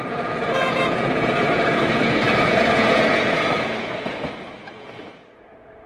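Manx Electric Railway No. 34, a diesel-converted locomotive, passing close by with an open trailer car: engine and wheels on the rails growing louder to a peak about two to three seconds in, then falling away sharply near the end. A brief horn toot sounds about half a second in.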